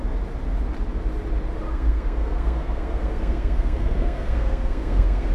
George St, Reading, UK - Walk across Caversham Weir to Reading Bridge
A saunter across Caversham weir and lock, then along the towpath and ending on Reading Bridge (location marked on map). Recorded using a spaced pair of Sennheiser 8020s and a SD MixPre6.
18 September, 12:35